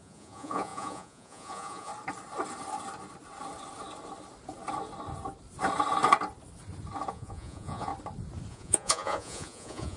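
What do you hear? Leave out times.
Hand threading tool in a die stock being turned over a steel part held in a bench vise.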